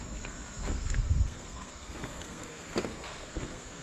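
Steady high-pitched drone of rainforest insects. A low rumble comes about a second in, and a single sharp click near three seconds.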